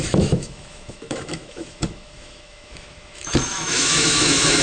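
Cordless drill driving a long screw through a wooden bed end panel into the side rail: a few light clicks and knocks, then, about three seconds in, the drill motor runs steadily with a high whine until the end.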